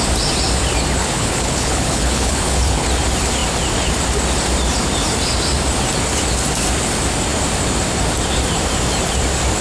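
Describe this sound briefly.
Outdoor bush ambience: a steady high insect drone.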